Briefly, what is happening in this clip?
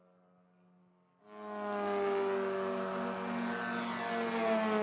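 A model aircraft's engine flying past.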